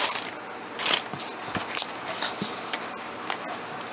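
Paper rustling and sliding as a hand moves sheets and books about in a cardboard box, with a louder rustle about a second in and a few light clicks and taps.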